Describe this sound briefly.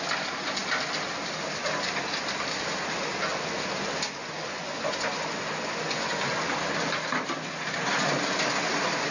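Muddy water and gravel pouring down the stepped steel chute of an alluvial gold washing plant: stones rattle and clatter against the metal over a steady rush of water.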